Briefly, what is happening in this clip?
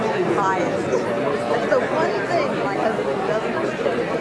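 Audience chatter: many people talking at once in small conversations, a steady hubbub of overlapping voices with no single speaker standing out.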